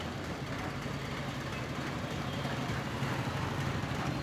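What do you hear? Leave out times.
Road traffic from inside the flow of vehicles: engines running steadily as motorcycles and scooters pass.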